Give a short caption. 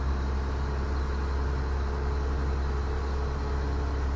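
Tour boat's inboard diesel engine running steadily under way, a loud, even low hum with no change in pitch.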